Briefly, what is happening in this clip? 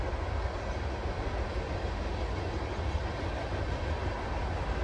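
Freight train of boxcars and tank cars rolling past: a steady, loud low rumble.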